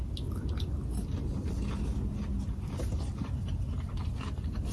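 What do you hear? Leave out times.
A person chewing and biting crunchy food close to the microphone, with small crunches and clicks throughout.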